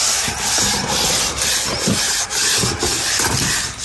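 African elephant right up against the camera, making a faint rustling noise that comes in pulses about twice a second, with a few soft low knocks.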